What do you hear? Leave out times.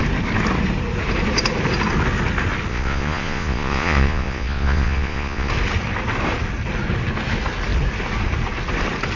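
Mountain bike ridden along a dirt trail: wind buffeting the microphone and tyres rolling over the ground, with frequent rattles and knocks from bumps.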